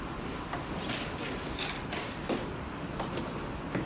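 Scattered light clicks and rustles of hands handling wires and small parts on the foil-covered platen of a heat press, with the clearest clicks about a second in, near the middle and near the end.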